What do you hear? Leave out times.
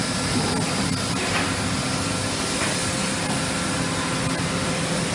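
Steady workshop machinery noise: a constant hiss over a low hum with a couple of steady tones, from equipment or ventilation running in the fabrication shop.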